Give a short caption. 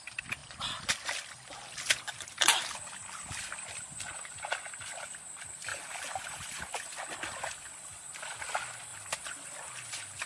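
Irregular splashing and sloshing of hands and bare feet working and wading through shallow muddy water.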